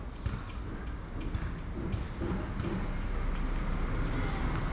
Village main street, Bird cry, traffic sound, Near primary school, Construction sound
Taimali Township, 大溪土板產業道路, 23 March, ~16:00